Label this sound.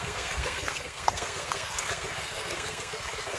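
river water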